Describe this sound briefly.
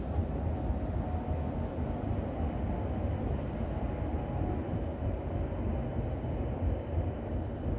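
V3A-2010-CA articulated tram heard from inside the car while running along the track: a steady low rumble of wheels and running gear.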